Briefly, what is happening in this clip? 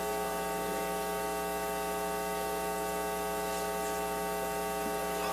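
Steady electrical mains hum: a constant buzz made of many fixed tones, with nothing else over it.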